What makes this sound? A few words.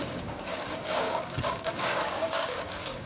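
concrete raking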